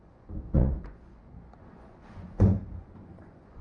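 Two dull thumps about two seconds apart, like fittings being shut or knocked.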